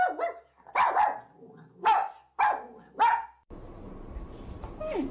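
French bulldog barking five loud, sharp barks about a second apart.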